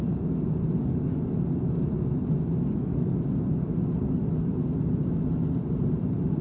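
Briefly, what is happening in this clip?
Steady cabin drone inside an Airbus A330-300 airliner in flight, heard at a window seat by the wing: a constant low rumble of its Rolls-Royce Trent 700 engines and the airflow, unchanging throughout.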